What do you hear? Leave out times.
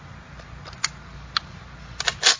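Sharp metallic clicks from handling a Saiga-12 semi-automatic 12-gauge shotgun as its detachable magazine is seated and the action readied.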